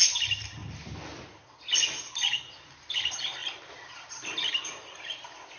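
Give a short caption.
Budgerigar chattering, a rapid, almost unbroken run of high chirps, warbles and squawks.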